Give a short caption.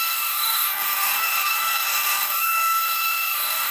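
CNC router cutting a walnut block on a 3D roughing toolpath.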